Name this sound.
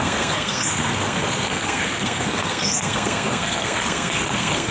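bird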